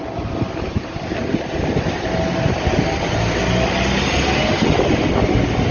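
City street traffic: a car passes, its engine hum and tyre noise swelling around the middle and easing off, over steady street noise.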